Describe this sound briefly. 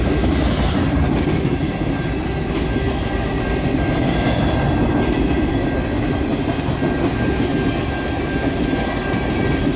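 Long freight train of tank cars and covered hoppers rolling past: steel wheels rumbling and clacking over the rail joints, with an occasional sharp clank.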